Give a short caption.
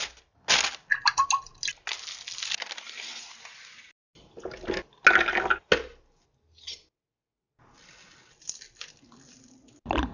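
Kitchen prep sounds in quick succession.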